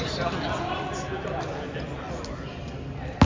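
Voices of players and spectators talking across a large gym, with a volleyball bounced once on the hardwood floor near the end, a single sharp knock.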